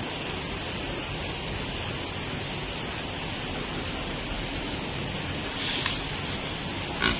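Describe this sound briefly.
Steady, unbroken high-pitched chorus of insects.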